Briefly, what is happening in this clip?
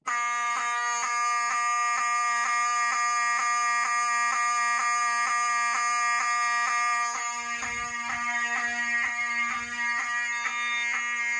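Ellenco 45S-HSD-24 fire alarm horn strobe, a rebranded Wheelock 7002T, sounding its horn loudly and continuously after a manual pull station is pulled.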